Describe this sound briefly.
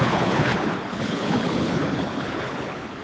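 Sea surf washing on a beach, with wind.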